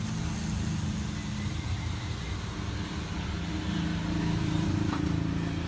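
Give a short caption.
Tattoo machine running steadily with a low, slightly wavering electric buzz.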